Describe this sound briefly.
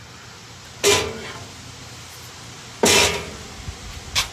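A wooden block being handled on a bandsaw's metal table.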